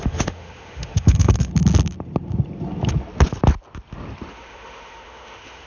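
Loud, rough knocking and rubbing from the handheld camera's microphone being jostled for about the first four seconds, then the steady rush of a flowing stream.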